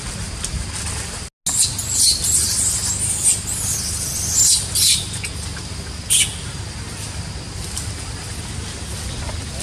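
Baby monkey squeaking: a run of high-pitched squeaks and squeals starting about one and a half seconds in, the loudest around the middle, with one more a little later.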